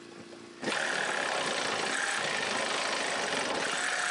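Power drill running at speed for nearly four seconds on a rusty mower-deck bolt, starting about half a second in and stopping sharply near the end.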